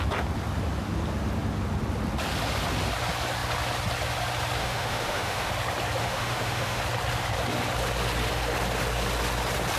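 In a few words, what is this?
waterfall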